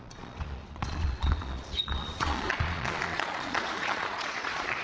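Badminton rally on a wooden sports-hall floor: players' feet thudding, sharp racket-on-shuttlecock hits and a shoe squeak about two seconds in. After that a steady wash of hall noise and voices takes over as the rally ends.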